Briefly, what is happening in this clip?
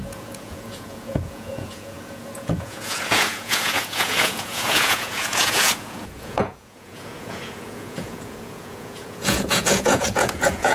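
Hands handling fish in water and on a wooden cutting board, with scattered taps and rubbing.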